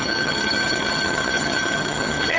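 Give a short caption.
A ship's alarm sounding a steady shrill tone in two long spells.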